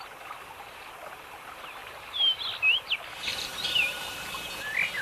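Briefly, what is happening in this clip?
Many birds chirping and whistling in quick, varied short notes, over a light background hiss.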